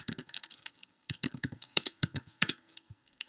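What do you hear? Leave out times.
Computer keyboard being typed on: a run of quick, irregularly spaced key clicks as short terminal commands are entered.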